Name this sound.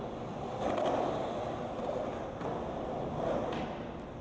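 skateboard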